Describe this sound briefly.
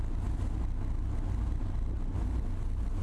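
Tugboat's diesel engines running steadily with a deep, even hum, heard from on deck over a broad wash of wind and water noise.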